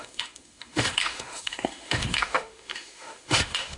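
A hand-operated fly press driving a chisel into a red-hot square iron bar: three sets of sharp metallic clanks about a second and a quarter apart, with lighter clicks between them as the bar is shifted on the steel bolster.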